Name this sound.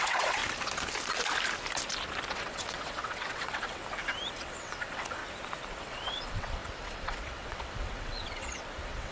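fish splash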